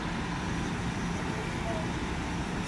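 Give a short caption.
Fire trucks' diesel engines running steadily with a constant low hum as their pumps feed the aerial ladder's water stream.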